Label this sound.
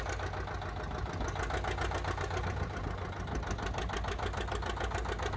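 tractor engine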